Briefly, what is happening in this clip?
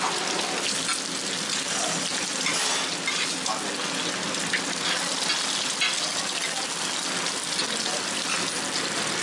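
Scallion pancakes frying in hot oil: a steady, dense sizzle.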